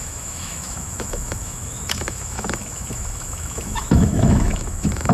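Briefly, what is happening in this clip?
Insects calling in a steady, high-pitched drone.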